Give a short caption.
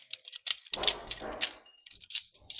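Handling noise from unwrapping and handling a die-cast toy truck: the plastic wrapper crinkles, and small clicks and taps come as the metal-and-plastic truck parts are handled and set in the cardboard box. The sounds come in short bursts with silent gaps between them.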